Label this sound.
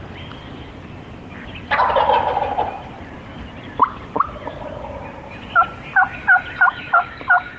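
turkey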